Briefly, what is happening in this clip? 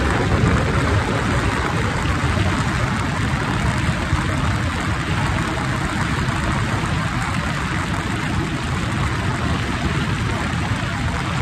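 Motorcycle ridden at a steady road speed: a constant rush of wind and engine noise.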